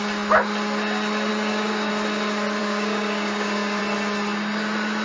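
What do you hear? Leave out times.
Handheld electric grinder running steadily at one even pitch while it shapes a small filter adapter.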